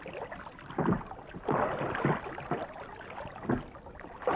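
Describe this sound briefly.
Rowboat being rowed steadily.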